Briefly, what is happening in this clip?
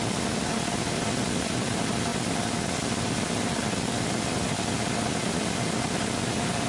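3D-printed rotating detonation rocket engine combustor firing steadily on a test stand: a loud, constant rushing noise with a steady mid-pitched tone running through it.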